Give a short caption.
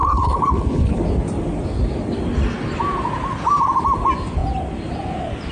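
Zebra dove calling.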